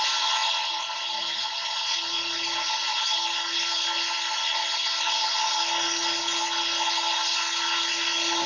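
High-speed electric spindle running at about 20,000 RPM on a sensitive drill press, drilling through 7 mm thick steel: a steady high hum over a constant hiss, growing a little louder near the end.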